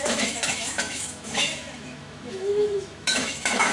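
Metal spoon scraping and stirring whole black peppercorns, cumin and fennel seeds as they dry-roast in a hammered aluminium kadai, a quick run of scraping strokes that stops briefly after the middle and then starts again.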